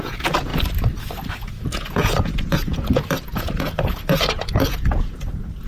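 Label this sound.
utensils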